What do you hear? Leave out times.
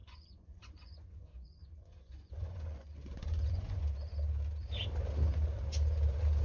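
Budgerigars chirping.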